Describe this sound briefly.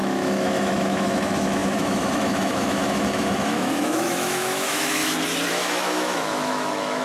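Car engine held at high revs.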